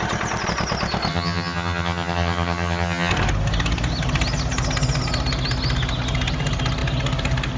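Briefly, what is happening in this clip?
Tractor engine running with a fast, even chugging.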